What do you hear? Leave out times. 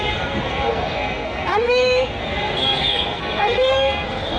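Busy public-place background: indistinct voices over steady traffic noise, with vehicle horns sounding.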